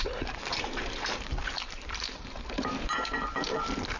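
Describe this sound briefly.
Close-miked eating: biting into and chewing sticky red-braised pork, with wet smacking and squishing mouth sounds.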